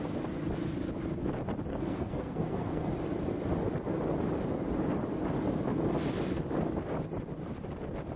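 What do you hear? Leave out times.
Wind buffeting the microphone on open water, with waves sloshing and a steady low hum underneath.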